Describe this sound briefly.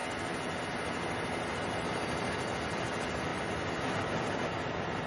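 Helicopter's engine and rotor running steadily in flight, heard from on board as a loud, even din with a few brief swells.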